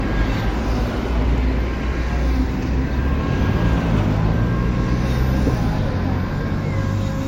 Sound effects > Other mechanisms, engines, machines
20250513 0934 dril phone microphone
field, atmophere, recording